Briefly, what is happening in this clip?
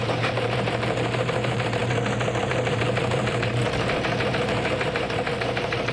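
Steady, unchanging machine-like clatter with a low hum underneath.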